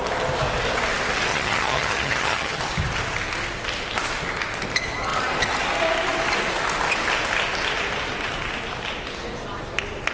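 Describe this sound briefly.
Arena audience applauding.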